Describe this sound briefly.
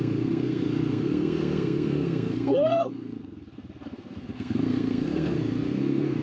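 Apollo RFZ 125cc dirt bike's single-cylinder engine running under throttle on a rocky trail, starting abruptly.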